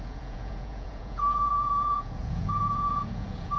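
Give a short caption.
Chevrolet C7500 dump truck's 8.1-litre V8 gas engine running.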